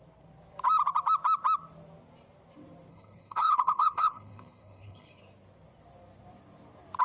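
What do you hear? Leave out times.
Zebra dove cooing.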